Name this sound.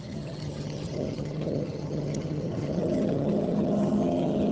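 boat engine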